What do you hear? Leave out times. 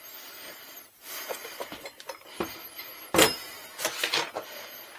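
A large sheet of perforated vinyl decal film and its backing rustles and crinkles as a hand squeegee is rubbed over it, in several short bouts.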